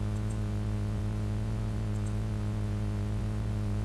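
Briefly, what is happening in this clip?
Steady low electrical hum with a few faint, scattered clicks.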